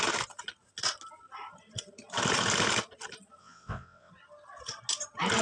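Sewing machine stitching in three short runs of about a second each, with pauses between, and a single sharp click after the first run.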